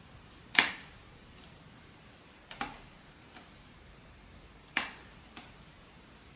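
Sharp hard-plastic clicks from the vinyl face of a large plush monster doll as hands press and adjust it: three clear clicks about two seconds apart, with a few fainter ones between.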